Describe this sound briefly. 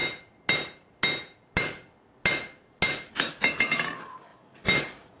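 Blacksmith's hand hammer striking a red-hot steel blade on a Peter Wright anvil to draw it out wider.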